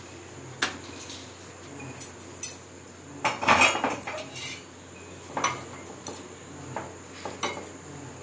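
Scattered metal clinks and clatters of kitchen tongs against an iron tawa and the gas stove's grate as a phulka is turned and set on the flame. The loudest clatter comes about three and a half seconds in.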